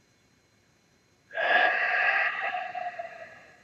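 A man taking one slow, deep breath through the mouth, starting about one and a half seconds in and fading out over about two seconds, as a calming breathing exercise.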